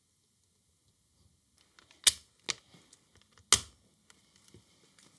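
Sharp clicks from a plug-in power strip's switch being pressed: two loud clicks about a second and a half apart, with a few fainter clicks and knocks between and after them.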